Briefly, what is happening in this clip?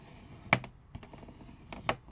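Thin patterned card being folded and pressed flat by hand on a plastic paper-trimmer board: faint paper rustling with scattered sharp taps and clicks.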